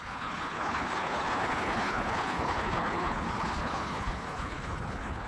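Distant jet noise from a Boeing 777-200ER's twin GE90 turbofans at takeoff power during the start of the takeoff roll: a steady rushing sound with a low rumble underneath, rising quickly as it comes in at the start.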